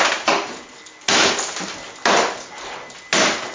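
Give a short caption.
Loud bangs, cracks and scraping as old kitchen cabinets and a laminate countertop are torn out by hand and broken apart.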